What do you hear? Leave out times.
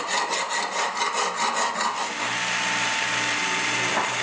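A hand file scraping across the rusty steel of a bayonet in quick repeated strokes.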